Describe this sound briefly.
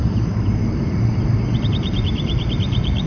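Outdoor ambience: a steady low rumble.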